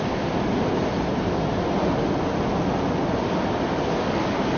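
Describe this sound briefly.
Ocean surf washing and breaking, a steady rushing noise that jumps up in level.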